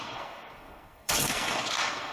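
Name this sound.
rifle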